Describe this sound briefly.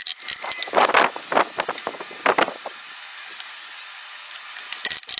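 Scattered taps, clicks and knocks of wooden boards and biscuits being handled during a glue-up, with a silicone brush working glue along the board edges.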